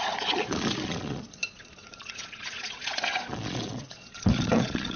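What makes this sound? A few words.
water tap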